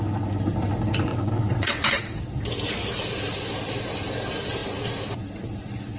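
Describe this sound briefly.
Two sharp clacks of a pot being handled.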